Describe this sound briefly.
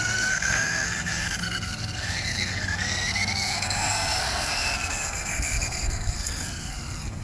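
Whine of a small electric RC car's motor and gears, its pitch rising and falling over and over as the car speeds up and slows down, over the low rumble of its tyres on asphalt.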